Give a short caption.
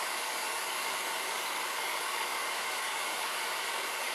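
Hand-held hair dryer running steadily.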